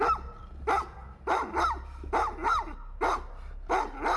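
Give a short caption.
Large livestock guardian dogs in a rank fight.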